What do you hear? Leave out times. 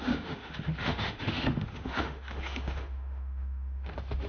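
Cardboard shipping box being handled and opened: flaps rustling, scraping and rubbing in quick irregular bursts as the packing slides against the plastic tool case inside.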